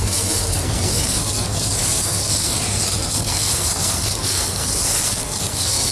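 Dry fallen leaves crackling and rustling under the feet of a small leashed dog and its walker, in an uneven run of crunchy steps with brief pauses.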